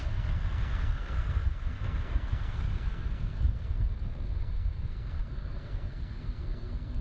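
Toyota LandCruiser Troop Carrier driving slowly past on a rough dirt track: a deep engine rumble with the rough noise of tyres rolling over dirt and stones.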